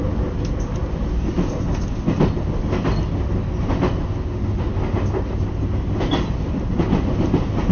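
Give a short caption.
A JR West 223 series electric train running at speed, heard from inside its cab motor car: a steady dense rumble of wheels on rail and running gear.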